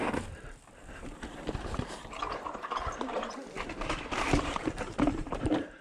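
Yeti SB6 mountain bike rattling and knocking down a rocky granite trail: irregular clatter of tyres, chain and suspension over rock.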